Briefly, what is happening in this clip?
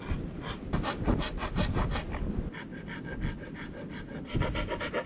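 Wooden speargun stock being worked by hand with a file.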